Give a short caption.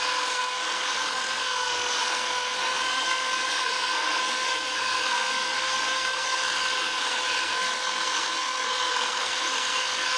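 Small handheld grinder with an abrasive disc running at a steady high whine while grinding the cast-in lettering off a motorcycle wheel hub.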